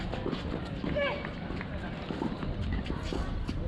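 Tennis ball being struck by rackets and bouncing on a hard court during a rally, a series of sharp pops with the loudest hit about a second in.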